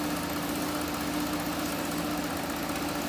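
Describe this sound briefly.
Diesel engine of a JCB 3DX backhoe loader running at a steady speed while the backhoe digs, with a few short knocks.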